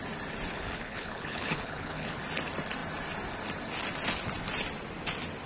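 Clear plastic packaging crinkling by hand in several short bursts as a folded saree is slid out of its bag.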